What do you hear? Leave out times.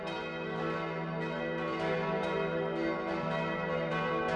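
Church bells pealing: several bells struck over and over in an overlapping, irregular pattern with long ringing tones.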